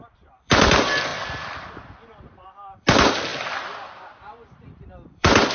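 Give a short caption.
Browning M1919D belt-fed machine gun firing on full auto.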